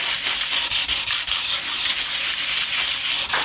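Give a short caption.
Hand sanding of the mahogany back of a Gibson Les Paul headstock, taking down two inserted wooden splints, with abrasive paper rubbed in fast back-and-forth strokes.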